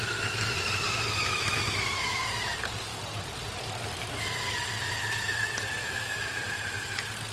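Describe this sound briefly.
Wind rushing over the bike-mounted camera's microphone, with car traffic, as a road bicycle rides in a group along a highway.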